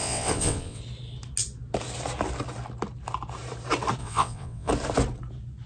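A cardboard mailer box being opened by hand: tearing and crinkling of the packaging, with a few sharp knocks, the loudest pair near the end.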